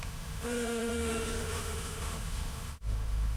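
Honeybee's wings buzzing close to the microphone: a steady hum starting about half a second in and fading after about a second and a half. A low wind rumble runs underneath, and the sound cuts out for an instant about two and a half seconds in.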